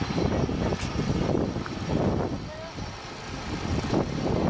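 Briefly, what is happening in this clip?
A standing narrow-gauge steam locomotive, Durango & Silverton No. 473, hissing steam, mixed with the chatter of a crowd around it.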